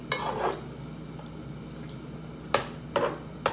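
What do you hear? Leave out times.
A utensil stirring tteokbokki in a cooking pot, in about six short scraping strokes against the pot.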